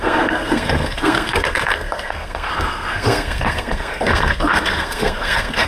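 Scuffling and scraping of people crawling through a narrow tunnel over stone and grit, with irregular knocks close to the microphone.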